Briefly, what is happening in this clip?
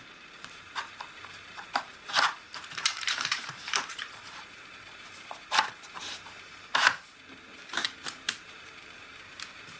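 Dog working a Nina Ottosson plastic treat puzzle with paws and nose: irregular clicks, knocks and clatter as the plastic sliding tiles and pegs are shoved about on a wooden floor, with a few louder knocks.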